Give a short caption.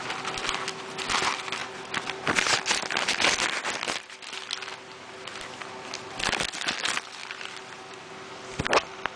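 Plastic mailer bag rustling and crinkling while it is cut open with scissors, with scattered sharp clicks and crackles from the scissors and handling.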